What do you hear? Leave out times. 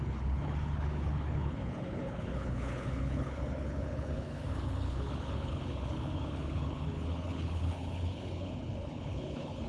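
Heavy diesel earthmoving machinery running steadily, its engine note stepping up and down a few times as it works.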